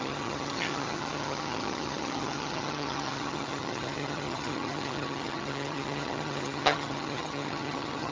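Spatula stirring yogurt and cream into hot masala in a nonstick kadhai, over a steady sizzle and the even hum of an induction cooktop. The spatula taps the pan faintly about half a second in and more sharply later.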